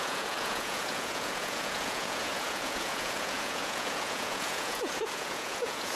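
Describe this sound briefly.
Steady heavy rain falling on a tarp overhead, with a few short, louder plinks.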